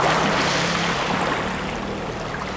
Small fishing port, Birdsong, Sound of the waves
Zoom H2n MS +XY
Taitung County, Taiwan, 8 September